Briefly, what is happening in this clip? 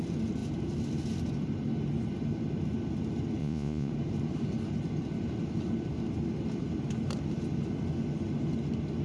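Steady rumble and hum inside the cabin of a Virgin Australia Boeing 737 parked at the gate.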